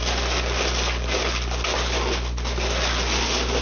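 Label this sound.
bubble wrap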